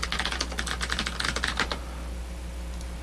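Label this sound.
keyboard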